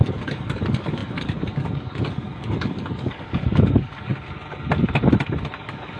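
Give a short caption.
Wind buffeting the microphone over a fishing boat's engine running, with scattered knocks.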